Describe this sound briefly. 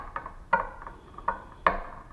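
Metal spoon stirring juice in a small glass, clinking against the glass in ringing ticks.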